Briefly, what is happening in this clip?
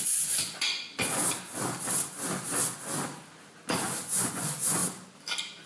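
A rubber brayer rolled back and forth through tacky printing ink, in quick repeated strokes with brief pauses between runs, as ink is rolled out for a linocut block.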